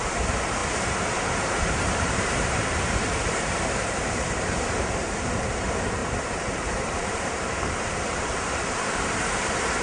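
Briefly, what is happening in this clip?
Steady wash of ocean surf on a beach, an even rushing noise with no clear breaks.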